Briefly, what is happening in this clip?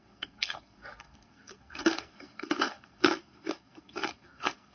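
Crisp pizza crust being bitten and chewed: irregular crunches, with runs of louder crunching several times.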